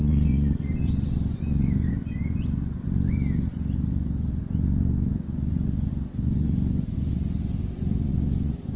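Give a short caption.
Domestic cat purring close to the microphone.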